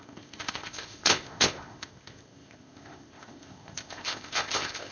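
Brown paper bag crinkling as a hand rummages inside it, with two sharp crackles a little over a second in and a run of crisp crackles near the end.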